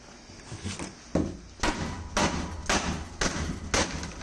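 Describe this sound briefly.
A hammer knocking old fiberglass off a wing's tubular metal spar: many sharp knocks, irregular, mixed with the cracking and crunching of the fiberglass as it breaks and pops away. The fiberglass is only lightly bonded and comes off with a few hits.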